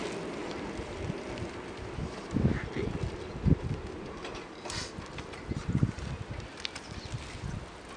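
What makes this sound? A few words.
train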